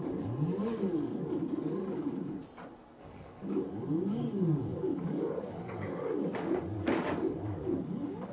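Stepper motors of a 3D-printed robot arm whining, each pitch rising and then falling as the motors speed up and slow down through a move. There is a brief pause about three seconds in, and two short high-pitched hisses, one near the pause and one about seven seconds in.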